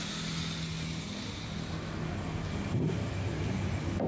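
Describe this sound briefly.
A power woodworking machine runs in long bouts, its whine rising, holding and falling in pitch over a steady workshop hum. About seven sharp wooden knocks come through it as solid-wood stool parts are handled and fitted together.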